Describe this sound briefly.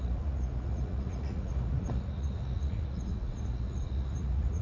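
A cat meowing in four short, rising calls.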